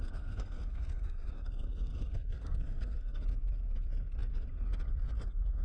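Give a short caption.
Suzuki Jimny driving over a rough dirt track, heard from inside the cabin: a steady low rumble of engine and tyres with gravel crunching and rattles.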